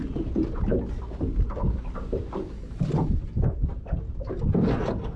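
Irregular clicks, knocks and rustles of fishing-rod, reel and hand handling as a crappie is reeled in, lifted aboard and unhooked, over a low steady rumble.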